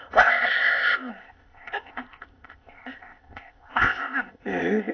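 A young woman's voice making a loud, drawn-out cry that slides down in pitch. About four seconds in come two more short loud vocal outbursts.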